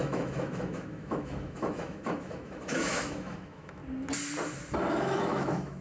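Electric railcar of the Grütschalp–Mürren line rolling slowly over station points with a run of wheel knocks, then coming to a stand. Two bursts of compressed-air hiss follow as it halts, the second louder and longer, with a short tone just before it.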